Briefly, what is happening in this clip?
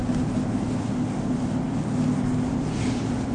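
Chalkboard duster rubbed steadily over a chalkboard, wiping off chalk writing.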